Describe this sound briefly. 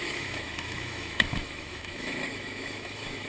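A vehicle driving, its engine humming steadily with road noise and a slight rise and fall in engine pitch.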